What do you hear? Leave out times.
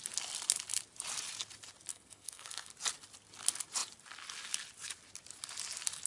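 Floam (orange slime packed with small foam beads) squeezed and stretched by hand, giving dense crackling and popping with many sharp snaps.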